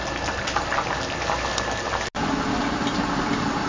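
Sarapatel, a thick pork offal stew, simmering in a pot with a soft, steady patter of popping bubbles. It breaks off for a moment about two seconds in, then carries on.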